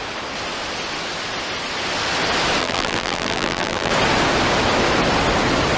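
SpaceX Starship SN10's three Raptor rocket engines firing at liftoff: a loud, steady rushing noise that grows louder about two seconds in.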